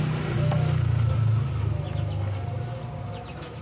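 A low vehicle engine rumble that swells and then fades over the first second and a half, with a single click about three-quarters of a second in. From about two seconds on come rapid, high, faint chirps.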